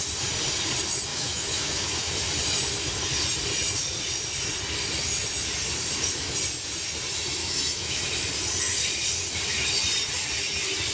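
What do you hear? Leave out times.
TopGon coal gondola cars of a freight train rolling steadily past, steel wheels running on the rails.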